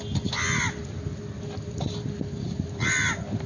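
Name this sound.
crow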